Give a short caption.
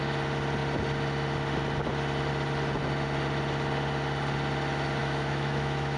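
A motorboat's engine running steadily as the boat moves off across the water, with water and wind noise under it.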